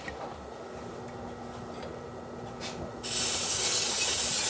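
Coconut-oil non-stick cooking spray hissing out of its aerosol can onto a pan: one steady spray of about two seconds, starting about three seconds in.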